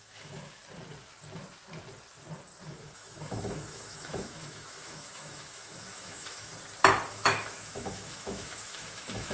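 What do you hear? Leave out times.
Tomato sauté sizzling in the pan while it is stirred.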